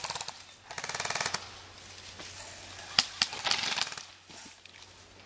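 Airsoft rifles firing rapid full-auto bursts: two bursts in the first second and a half, then a couple of sharp single snaps and another short burst about three and a half seconds in.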